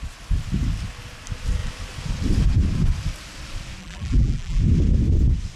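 Wind buffeting the microphone outdoors: loud, irregular low rumbling gusts over a faint hiss, swelling about two seconds in and again near the end.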